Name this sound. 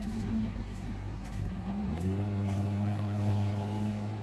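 car engine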